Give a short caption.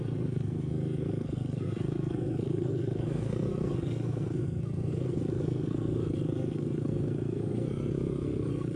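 Honda CRF dirt bike's single-cylinder four-stroke engine running steadily as the bike rides along a rough dirt trail, with rattle from the bike over the ground.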